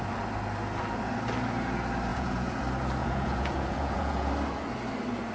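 A motor vehicle's engine idling with a steady low hum, which drops away about four and a half seconds in.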